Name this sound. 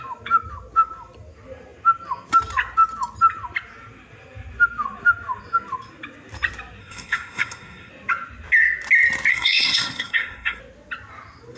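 bulbul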